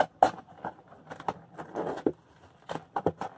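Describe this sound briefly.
Stiff clear plastic blister packaging of a small action figure crackling and clicking in the hands as it is worked open.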